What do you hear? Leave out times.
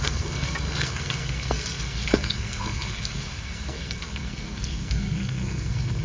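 Tocino (sweet cured pork) frying in oil in a wok: a steady sizzle with scattered pops and clicks as metal tongs turn the slices.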